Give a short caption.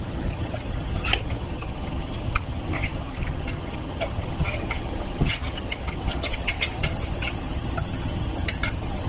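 Wire whisk beating runny cake batter in a plastic bowl: irregular light clicks and taps of the wires against the bowl, over a steady background hiss.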